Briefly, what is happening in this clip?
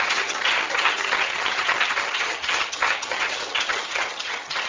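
Audience applauding, many hands clapping at once.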